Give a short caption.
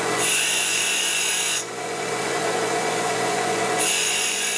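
CNC wood lathe turning a wood blank while its shop-made cutter cuts the profile, with a steady machine whine underneath.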